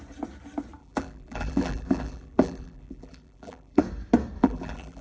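Silicone spatula stirring melted white chocolate in a stainless steel bowl over a double boiler, scraping and knocking against the bowl with irregular clinks, a few of them sharper.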